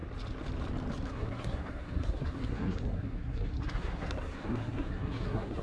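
Mountain bike rolling over dirt and rock singletrack, with wind noise on the microphone and scattered clicks and rattles from the tyres and bike.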